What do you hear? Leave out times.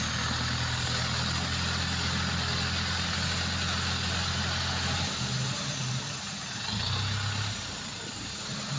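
A farm tractor's diesel engine running under load as it tows a loaded truck up a muddy slope, its note shifting in pitch now and then and fading as it pulls away.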